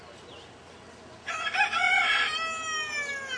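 A rooster crowing once: a single long call starting about a second in, loud and falling in pitch at its end.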